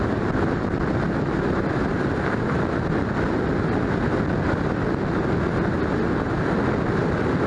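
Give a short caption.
Steady rush of wind and tyre noise from a car cruising at highway speed.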